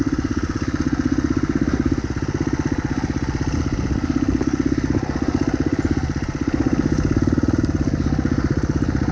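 Dirt bike engine running at low revs under light throttle while riding a rocky trail, a steady chugging of exhaust pulses with small rises and dips in throttle.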